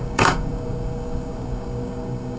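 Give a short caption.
Computer keyboard keystrokes.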